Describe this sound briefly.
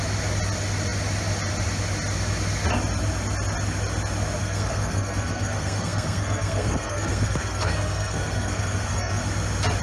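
Schutte 305 Linear CNC tool and cutter grinder running: a steady hum and hiss from the spinning wheel head.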